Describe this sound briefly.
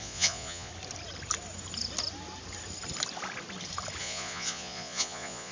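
Wet mud squelching and shallow water sloshing as hands dig into the mud and legs wade through it, with many short sharp squelches and splashes.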